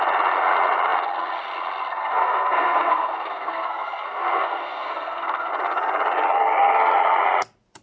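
XHDATA D-219 pocket radio's speaker playing the Firedrake jammer on 9970 kHz shortwave: a dense, harsh wash of distorted jamming signal. It cuts off suddenly near the end, followed by a couple of clicks as the radio is switched off.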